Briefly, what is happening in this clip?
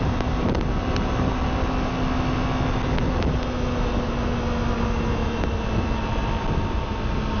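Kawasaki ZX25R's 249 cc inline-four running through its stock exhaust while being ridden.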